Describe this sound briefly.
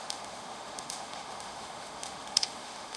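Coal forge fire burning with a steady rush and scattered crackling. A few sharper metallic clicks come through.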